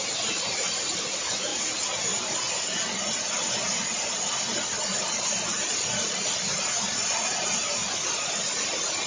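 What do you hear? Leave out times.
Small waterfall cascading over rocks into a hot-spring stream: a steady rushing, splashing hiss of water.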